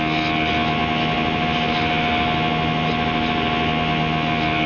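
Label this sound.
model airplane motor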